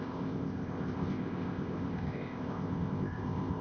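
Tatra C5T5 tram running along the track, heard from inside the car: a steady low rumble of wheels on rails with a thin steady high whine over it.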